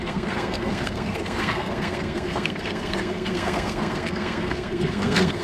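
Outrigger fishing boat at sea: a steady low hum with water and wind noise.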